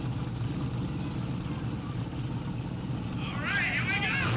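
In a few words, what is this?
drag car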